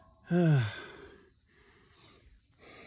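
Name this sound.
man's voice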